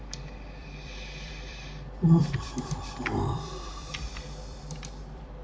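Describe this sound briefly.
Scattered clicks of a computer mouse and keyboard over a faint steady hum.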